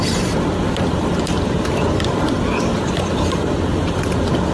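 Light metallic clicks and taps from hand tools working the sheet-metal panels of a rooftop refrigeration unit, scattered irregularly with a sharper one about a second in, over a steady low rumble of distant traffic.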